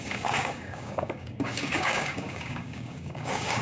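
Paper and book pages rustling as they are handled, in several short rustles.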